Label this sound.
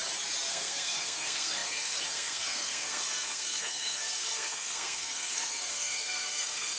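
blade quenching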